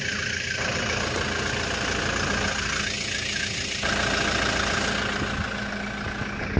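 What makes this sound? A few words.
truck engine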